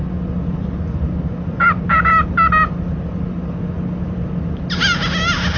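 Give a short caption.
Male cockatiel chattering.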